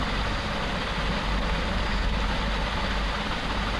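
A steady low rumble with a hiss above it, even and unchanging throughout.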